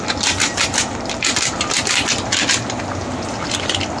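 Plastic spice packet being shaken and tapped over a pan: a quick run of crisp crinkling clicks for the first three seconds or so, then only faint background.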